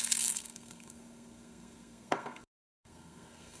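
Water poured from a small cup into a blender jar packed with chopped vegetables, a short splashing pour in the first second. Then a faint steady hum with one short knock just after two seconds, and a sudden cut to silence.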